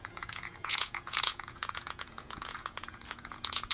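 An aerosol spray-paint can being handled and shaken, its mixing ball clicking and rattling inside in quick, irregular clusters of sharp clicks.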